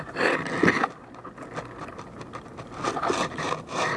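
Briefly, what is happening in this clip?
Tall grass rustling and scraping against a helmet-mounted camera as an airsoft player crawls through it, crackling with dry stalks. It starts in short bursts.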